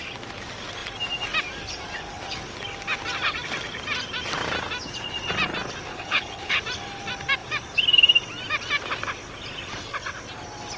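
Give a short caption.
Zebra finches calling: a string of short calls and chirps.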